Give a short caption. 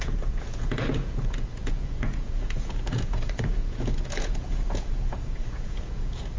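Small plastic clicks, taps and rubbing as an action figure is handled and its feet are pressed onto the pegs of its plastic display stand.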